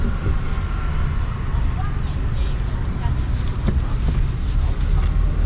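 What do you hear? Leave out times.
Steady low rumble of engine and tyre noise heard from inside a moving car's cabin, with a few faint ticks and knocks.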